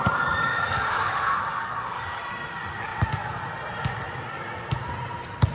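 Scattered sharp thuds of a volleyball being hit and bounced on the hall floor, several in the last three seconds, over a low background of players' voices.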